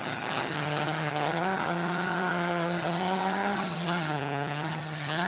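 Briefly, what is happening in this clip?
Škoda rally car's four-cylinder engine revving hard on a rally stage, its pitch climbing under throttle and dropping at each gear change or lift several times over.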